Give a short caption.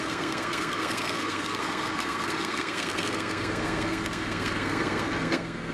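Engine running steadily under the crackle and hiss of arc welding on a steel gate frame.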